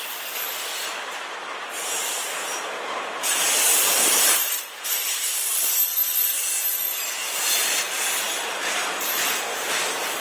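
Loaded flatcars of a freight train rolling past, steel wheels hissing and screeching on the rails, loudest about three and a half seconds in.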